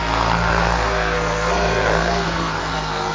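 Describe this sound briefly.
Caresmith Charge Flex cordless percussion massage gun running at its highest intensity setting, level 32: a steady motor buzz.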